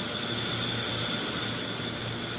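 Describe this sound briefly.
Steady hiss of compressed air through an electrostatic powder coating gun as it sprays powder, with a few short sharp clicks.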